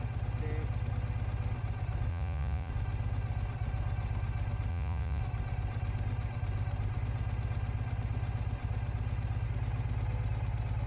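Sidecar motorcycle engine idling steadily with an even low rumble.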